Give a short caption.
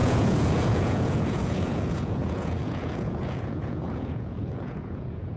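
Ballistic missile rocket motor at launch from a railway launcher car: a loud, steady rush of noise.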